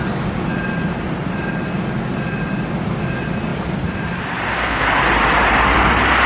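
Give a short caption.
Emergency vehicle sirens. First a faint siren over traffic.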